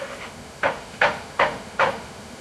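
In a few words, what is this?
knock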